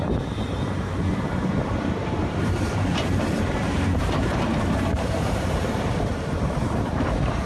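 Tracked excavator's diesel engine running steadily under load as it digs and swings. Around the middle, a bucketful of dirt and rocks is dumped onto the spoil pile with a burst of thuds and clatter.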